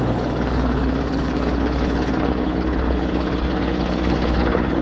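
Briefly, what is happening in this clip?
Royal Navy AgustaWestland AW101 Merlin helicopter flying past and climbing away: steady rotor beat with the whine of its three turboshaft engines, the sound slowly fading and growing duller as it moves off.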